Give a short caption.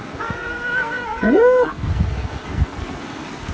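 Shallow stream water running steadily over stones around a wader's feet, with low wind noise on the microphone.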